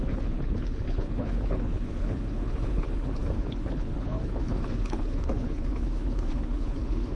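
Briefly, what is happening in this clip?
Steady low rumble of wind buffeting the microphone of a camera riding along on a mountain bike, mixed with the rolling noise of the bike's tyres on the lane.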